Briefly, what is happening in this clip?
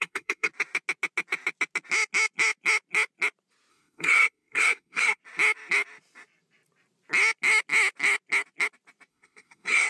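Mallard duck call blown close by, working ducks overhead.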